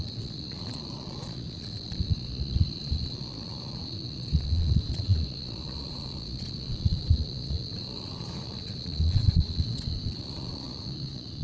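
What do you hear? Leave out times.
Night insect chorus: a steady high cricket trill.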